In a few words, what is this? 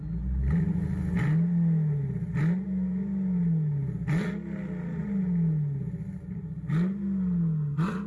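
car exhaust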